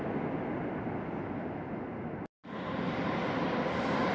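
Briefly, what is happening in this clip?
New York City subway train running through the station: a steady rumble with clacking of wheels over the rails.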